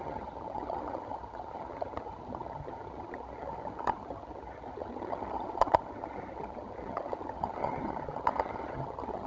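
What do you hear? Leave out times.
Sea water lapping and sloshing against shoreline rocks, a steady wash, with a few sharp clicks.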